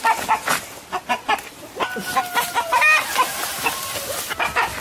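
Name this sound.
chicken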